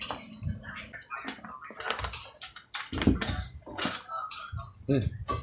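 Irregular metallic clicks and clinks from a folding bike multi-tool working a seatpost's saddle clamp as the saddle is loosened and taken off.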